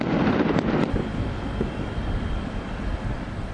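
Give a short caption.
Aerial fireworks display: a continuous barrage of shells booming and banging.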